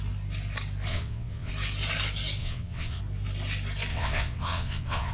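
Dry fallen leaves rustling and crunching in a series of irregular bursts, as they are disturbed on the forest floor.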